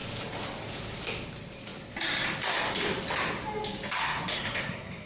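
Plastic packaging wrapped around a new mixer-grinder, rustling as it is handled and cut open with scissors. It crinkles in several short, sharp bursts about halfway through and after.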